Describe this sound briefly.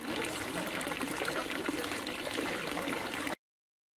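Outdoor background noise, a steady rushing like running water, with faint voices underneath.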